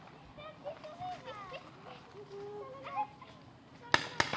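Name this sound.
paintball marker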